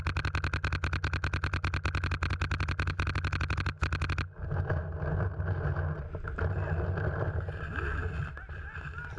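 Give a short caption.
Paintball marker firing in long, rapid strings of evenly spaced shots, heard close up through a camera mounted on the gun.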